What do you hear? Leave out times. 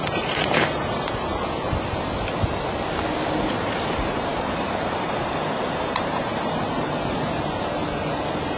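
Insects droning steadily at a high pitch in dry scrub, with a few short clicks now and then.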